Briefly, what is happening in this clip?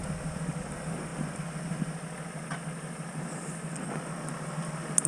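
Off-road vehicle's engine idling steadily, with a few faint clicks and knocks from work at the front bumper.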